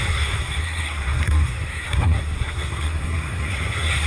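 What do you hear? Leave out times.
Rushing airflow buffeting a GoPro Hero2's microphone in paraglider flight.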